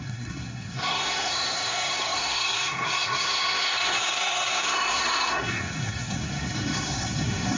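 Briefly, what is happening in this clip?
Passenger train approaching and passing close by. A low steady rumble comes first.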